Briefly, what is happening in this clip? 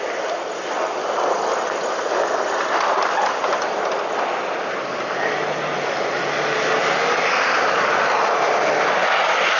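Heavy trucks and a front-end loader running on a snow-covered city street, with cars passing; a steady traffic din that swells and fades as vehicles go by.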